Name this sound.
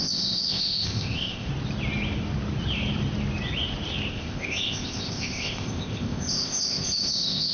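bird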